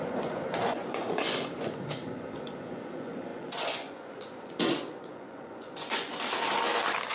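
Handling noises as a sponge cake is taken out of its springform pan: a sharp click about one and a half seconds in, a couple of soft taps and scrapes, then parchment paper lining rustling over the last second and a half.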